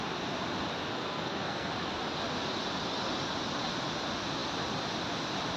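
Steady rushing of a waterfall and a river in flood, the heavy, churning water pouring over the falls and past boulders.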